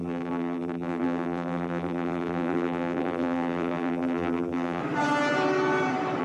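Overhead crane in a locomotive shed hoisting a heavy steel lifting frame, with a steady mechanical hum. About four and a half seconds in, a horn-like pitched tone sounds for about a second.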